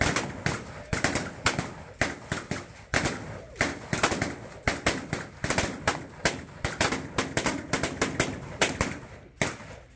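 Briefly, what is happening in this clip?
A volley of shotguns fired by several shooters at once.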